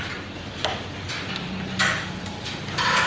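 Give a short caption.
Paintbrush tapping and clinking against a small palette dish, with brush strokes, in irregular runs of light knocks over a low steady hum.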